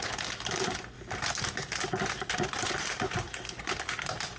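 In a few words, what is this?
plastic packaging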